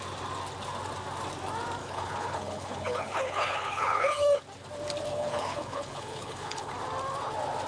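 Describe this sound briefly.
A flock of broiler breeder chickens clucking and calling over one another.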